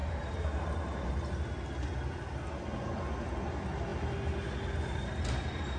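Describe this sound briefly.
Steady rain falling, an even hiss over a constant low rumble.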